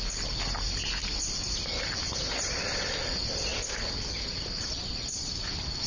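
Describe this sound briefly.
Forest insects singing.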